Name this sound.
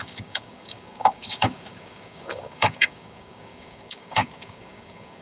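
cable connector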